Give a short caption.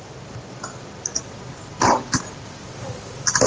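Computer keyboard keys clicking as code is typed, in irregular short bursts with pauses between.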